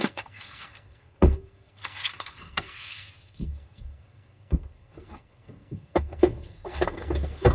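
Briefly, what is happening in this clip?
Kitchen handling sounds: a cardboard box being opened and paper rustling, with light clicks and knocks on a wooden counter.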